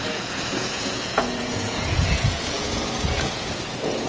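Minced garlic and diced bell peppers sizzling steadily on a hot flat-top griddle, with a single short tick about one and a half seconds in.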